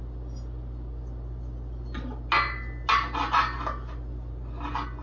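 Sharp metallic clinks and knocks from the steel legs and frame of a desk being handled and shifted: a quick cluster of several strikes with brief ringing a couple of seconds in, then a couple of fainter ones near the end.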